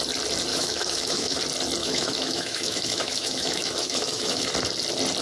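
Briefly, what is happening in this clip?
Chicken curry gravy simmering in a pan: a faint, steady bubbling and sizzling.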